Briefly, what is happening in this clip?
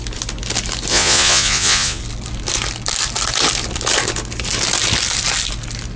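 Foil wrapper of a 2017 Panini Certified football card pack crinkling and tearing as it is pulled open by hand, in irregular rustles and crackles.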